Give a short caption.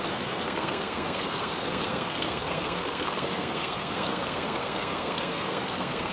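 Steady rain falling: an even hiss with a few faint drop taps scattered through it.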